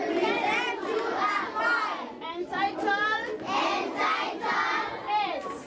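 A group of young children chanting a poem together in unison, many voices at once.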